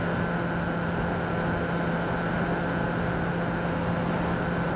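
Bixler 2 RC plane's electric pusher motor and propeller running at a steady pitch, heard from the onboard camera with a hiss of airflow. Steady drone with no change in throttle.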